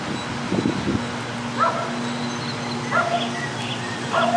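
A dog whining with short, high yips, a few times, over a steady low hum.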